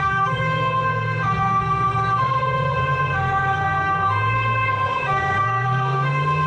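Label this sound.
siren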